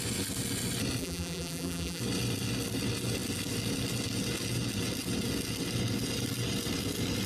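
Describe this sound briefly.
Stick-welding arc of a 7024 electrode burning on thick steel plate, a steady crackling hiss as a stringer bead is laid into the toe of a beveled groove weld. A steady low hum runs underneath.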